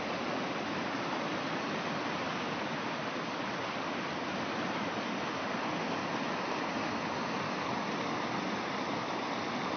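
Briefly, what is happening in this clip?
Steady, unbroken rushing noise like running water, even in level throughout.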